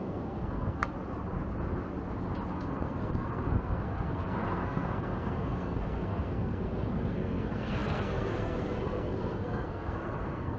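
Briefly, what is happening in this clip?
Road traffic passing steadily: vehicle engines and tyres.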